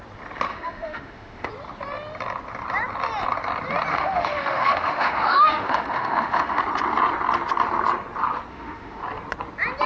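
Child's kick scooter rolling on a concrete driveway. Its wheel noise swells as it comes close around the middle and fades again, with a few small clicks.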